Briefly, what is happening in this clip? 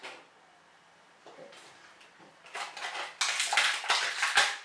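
Clear plastic toy packaging being torn open and crinkled by hand, in irregular bursts of rustling.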